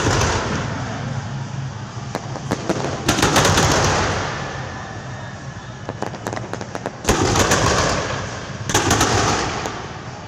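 Aerial firework shells bursting in a display: several loud bursts, each dying away over a second or two, with quick sharp crackling pops between them.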